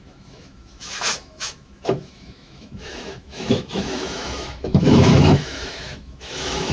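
Pencil scraping along a thin wooden batten to mark a curve on a board template, with the batten rubbing over the board. A few short scrapes come about half a second in, then longer strokes follow from about two and a half seconds in.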